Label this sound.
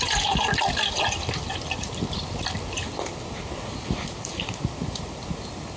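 pouring water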